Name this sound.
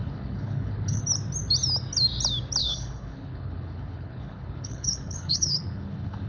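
sunbird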